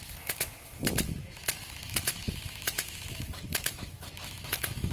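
Airsoft guns firing: sharp, irregular cracks a few times a second, often in quick pairs.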